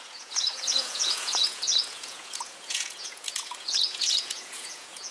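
A small bird chirping in quick runs of short, high calls, twice over, with a few faint clicks in between.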